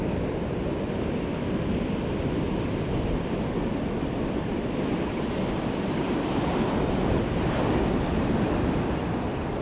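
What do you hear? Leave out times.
Rough sea surf breaking and washing over rocks, a steady wash that swells and eases, with wind buffeting the microphone.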